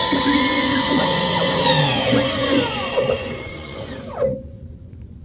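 Xhorse Condor XC-Mini Plus key cutting machine finishing its cut, its motors whining at several steady pitches and then in a series of rising and falling whines as the cutter moves back, dying away about four and a half seconds in.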